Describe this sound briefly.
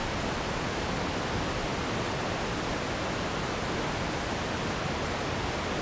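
Loud, steady static hiss with no tone or rhythm in it: the no-signal noise of an analog video receiver whose link to the drone has been lost.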